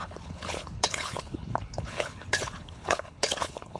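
Raw chicken wings being tossed and mixed by hand in a stainless steel bowl: a quick, irregular run of wet slaps and knocks against the metal.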